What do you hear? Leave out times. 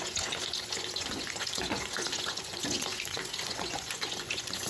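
Whole peeled potatoes sizzling as they deep-fry in hot oil in a kadai.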